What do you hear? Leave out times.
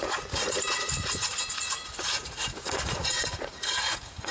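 Shiba puppy licking and nosing at a stainless steel bowl, the bowl clinking and rattling in many irregular sharp knocks, some of them ringing briefly.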